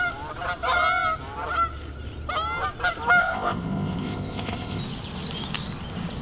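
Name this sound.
goose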